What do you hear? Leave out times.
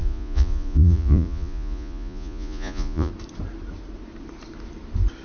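Scattered computer mouse clicks and a few dull low thumps.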